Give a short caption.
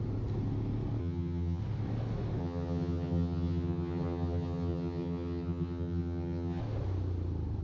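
Honda Recon ATV's single-cylinder four-stroke engine running steadily while riding a trail, its pitch rising and falling with the throttle.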